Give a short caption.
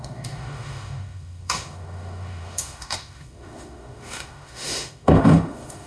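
Small kitchen handling sounds over a faint low hum: a few soft clicks.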